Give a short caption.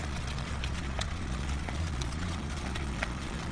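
Tractor diesel engine running steadily while it drives a rotavator through soil.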